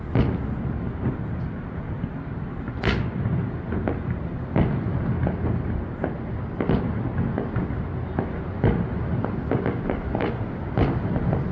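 Fireworks display: shells bursting in irregular loud bangs over a continuous low rumble, the bangs coming closer together in the last few seconds.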